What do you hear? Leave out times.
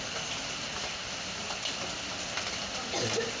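Steady rain falling on a corrugated metal roof.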